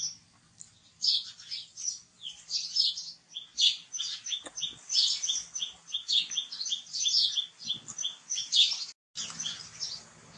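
Baby macaque chirping and squeaking while being spoon-fed: runs of short, high-pitched chirps, several a second, with a brief pause about a second in.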